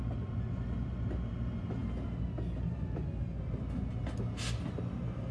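Diesel locomotive engine running with a steady low drone as it rolls slowly past, with scattered clicks from the wheels on the rails. About four and a half seconds in comes a short hiss of air.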